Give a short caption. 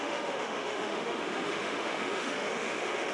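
Freight cars of a passing CSX manifest train, mostly tank cars and boxcars, rolling by: a loud, steady noise of steel wheels on rail.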